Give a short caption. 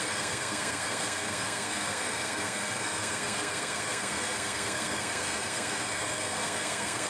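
Steady, unchanging hiss of background noise with faint steady hum tones underneath, and no distinct events.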